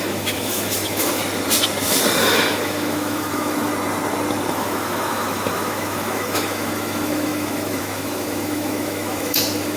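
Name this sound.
room tone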